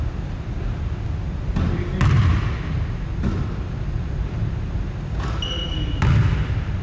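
Basketballs bouncing on a hardwood gym floor: several separate thuds echoing in the large hall, two of them louder, about two and six seconds in. A brief high squeak comes just before the second loud bounce.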